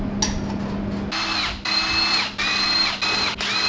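A handheld power driver runs in about five short bursts starting about a second in, spinning out the perimeter bolts that hold the regulator's spring chamber on. Each burst is a steady motor whine.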